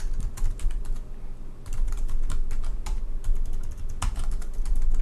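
Computer keyboard typing: runs of quick key clicks with short pauses between them, over a low steady hum.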